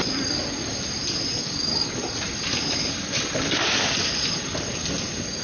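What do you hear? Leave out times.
Steady high-pitched insect chorus, with another insect chirping in short regular pulses.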